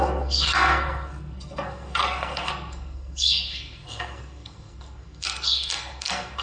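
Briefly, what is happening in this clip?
Wooden molding strips being handled and fitted against a door frame.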